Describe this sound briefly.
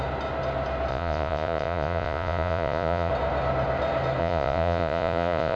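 A DBR class diesel locomotive's EMD 645 V8 engine running under power as the locomotive approaches and passes close by.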